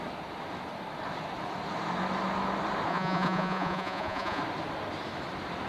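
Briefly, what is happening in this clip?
Coach engines running in a bus station, a steady loud noise.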